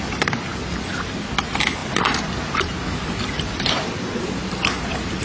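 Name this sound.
water splashing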